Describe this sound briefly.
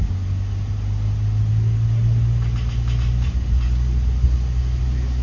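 An engine running steadily with a low hum, idling at an even pitch.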